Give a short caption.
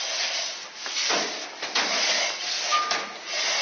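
Firefighter breathing through an SCBA face mask and regulator: repeated hissing breaths, with gear rubbing and scraping as he crawls.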